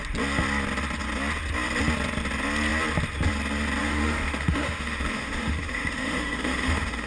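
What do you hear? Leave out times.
Dirt bike engine revving up and down over and over as the bike is ridden along a rough trail, with scattered knocks and clatter from the bike bouncing over roots and ruts.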